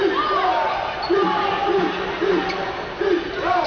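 A basketball being dribbled on a hardwood court, about two bounces a second, with a few short high squeaks and arena voices over it.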